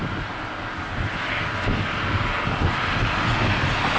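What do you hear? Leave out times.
Boeing 767-300ER's jet engines running across the airfield, a steady rushing whine.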